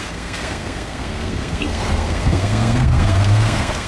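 Suzuki four-wheel-drive's engine pulling through a stream ford with water splashing around it, then revving up under load as it climbs out up the bank, loudest about three seconds in before easing off near the end.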